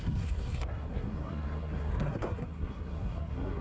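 Wind buffeting the camera microphone outdoors: a loud, steady low rumble.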